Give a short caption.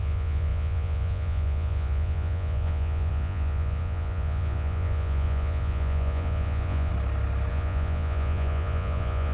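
Tractor engine running steadily as it pulls a mounted potato planter, a continuous low drone with a steady mid-pitched hum over it.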